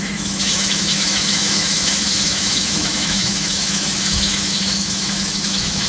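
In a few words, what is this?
water tap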